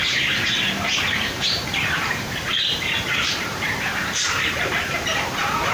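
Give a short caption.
Budgerigars chattering, many short chirps overlapping in a continuous warble, with a few sharper, louder chirps standing out.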